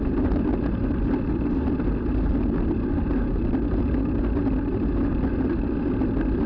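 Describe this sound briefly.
Steady rolling noise of a mountain bike with knobby tyres riding over paving, mixed with wind rumbling on the bike-mounted camera's microphone.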